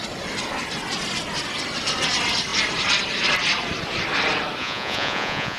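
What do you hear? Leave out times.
Twin Kingtech K210 gas turbine engines of a giant-scale RC F-14 model jet in flight: a steady jet rush that sweeps in pitch as the model flies past several times.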